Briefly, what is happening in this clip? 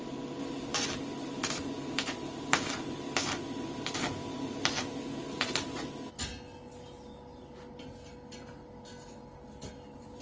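Electric arc welding on iron bars.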